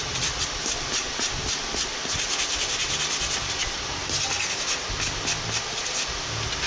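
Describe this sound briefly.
Hand-sanding with a sanding block: quick, even back-and-forth strokes rasping over Bondo spot putty filled into the seam lines of a helmet shell.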